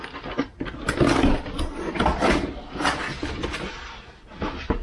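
A cardboard helmet box being opened by hand: irregular scrapes, rustles and knocks as the flaps are pulled up and the inner carton's lid is lifted.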